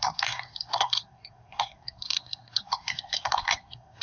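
Computer keyboard keystrokes: quick, irregular runs of key clicks as a line of code is typed, with a short pause about one and a half seconds in.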